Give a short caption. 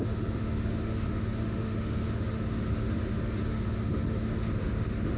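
Heavy sheet-pile driving machinery running steadily: a continuous low mechanical hum with a faint high whine over it.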